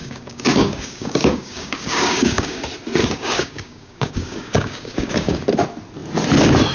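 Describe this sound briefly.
A cardboard shipping case being handled and lifted off a stack of shrink-wrapped trading-card boxes.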